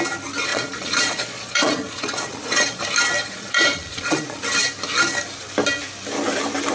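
Metal spoon stirring beef qeema as it fries in the pot, scraping against the pot about two times a second over a steady sizzle. The masala is being fried down until the oil separates.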